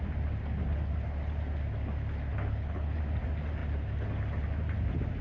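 Honda Gold Wing motorcycle under way: a steady low engine drone under a constant rush of wind noise on the microphone.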